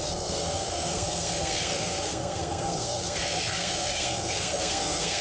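Handheld shower head spraying water steadily.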